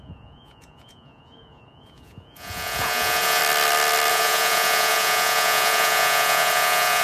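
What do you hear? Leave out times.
Metabo hammer drill with a masonry bit boring a 20 mm pilot hole into a concrete slab.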